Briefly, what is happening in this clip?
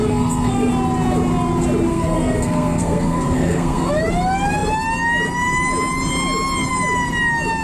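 Fire engine's mechanical siren winding down, its wail falling slowly.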